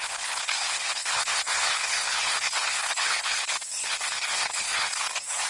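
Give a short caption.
Hitachi angle grinder running at speed with its disc against steel, grinding down fresh weld beads on a car's door pillar: a steady high whine over a harsh grinding hiss.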